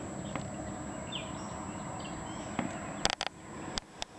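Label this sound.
outdoor ambience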